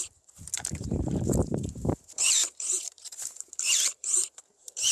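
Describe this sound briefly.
Pruning work on a Japanese apricot tree: a run of short rasping cutting strokes, often in pairs.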